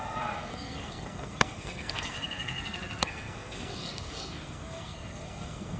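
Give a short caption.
Outdoor ambience with faint animal calls and a few short high chirps.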